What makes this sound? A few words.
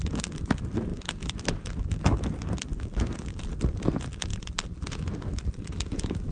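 wood fire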